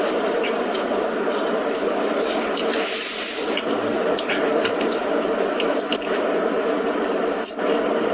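A thick milkshake being sucked through a straw, over a steady hiss, with louder slurps at the start and again around three seconds in.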